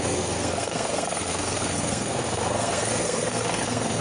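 Police helicopter running while it sits on the ground: the turbine engine and rotor make a steady, loud rushing noise with a low even hum underneath.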